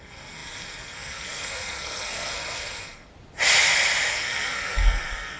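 A man breathing through his nose: a slow breath in for about three seconds, a brief pause, then a louder long breath out that fades away, with a brief low thump about five seconds in.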